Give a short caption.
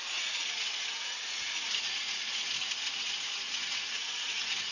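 Angle grinder with a part-worn cutoff disc cutting into a seized bolt in a truck's lower shock bushing; its motor pitch wavers as the disc is loaded.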